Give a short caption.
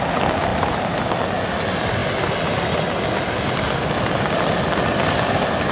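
Hand-held tezutsu bamboo-tube fireworks jetting fountains of sparks.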